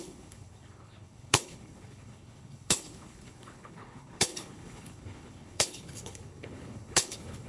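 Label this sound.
hammer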